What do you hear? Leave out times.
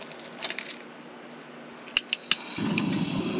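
Aluminium camping cookware clattering and clinking as a Trangia storm cooker is fitted together and its pots are unpacked.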